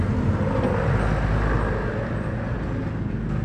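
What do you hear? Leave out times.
Road traffic passing close by.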